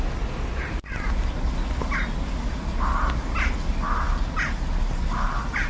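Birds giving short calls, one every half second to a second, over a steady low rumble. A loud low bump comes about half a second in.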